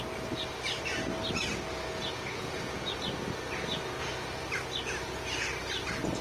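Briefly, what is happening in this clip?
Small birds chirping.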